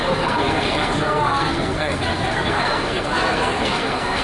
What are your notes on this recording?
Matsu Pilgrimage Procession, Crowded crowd, Fireworks and firecrackers sound